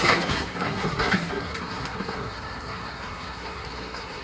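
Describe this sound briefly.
Diesel engine of a tracked heavy machine running steadily as the machine tips off a lowboy trailer.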